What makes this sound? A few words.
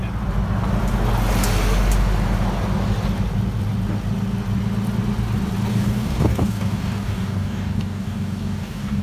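car engine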